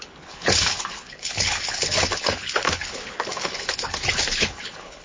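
Water splashing and sloshing, in irregular bursts.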